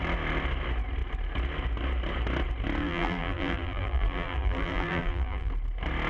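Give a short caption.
Dirt bike engine revving up and down with the throttle while riding a rough trail, with a heavy low wind rumble on the bike-mounted microphone.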